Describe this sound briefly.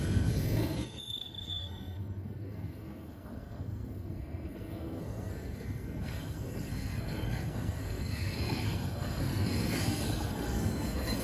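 Double-stack intermodal container cars of a freight train rolling past close by: a steady rumble of steel wheels on rail, with high-pitched wheel squeal.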